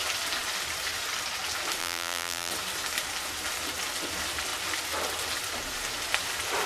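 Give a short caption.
Sliced onions frying in hot mustard oil in a stainless steel kadhai: a steady sizzle, with a few light scrapes and taps of a wooden spatula stirring them as they fry toward brown.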